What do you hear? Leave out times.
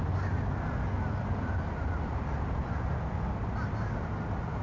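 Birds calling now and then over a steady low rumble.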